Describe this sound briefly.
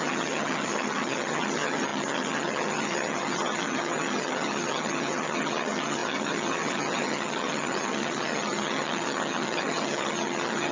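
Putty spray machine running with a steady hum under a constant hiss as its gun sprays wall putty.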